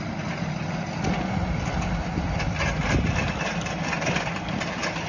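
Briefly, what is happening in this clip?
Doosan DX10Z micro excavator's small diesel engine running as the machine tracks and turns on rubber tracks over concrete.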